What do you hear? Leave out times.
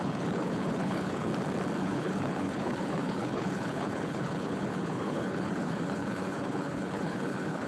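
Steady engine and propeller noise of an aircraft, heard from on board, with a few faint steady tones above it.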